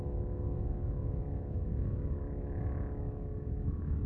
Norton Triumph passing Bikehochzwei, Heidestr. 20b, 10557 Berlin